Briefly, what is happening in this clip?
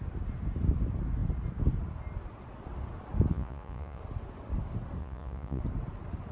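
Wind and handling noise on a handheld smartphone's microphone: an uneven low rumble with irregular soft thumps, and now and then a faint brief high tone.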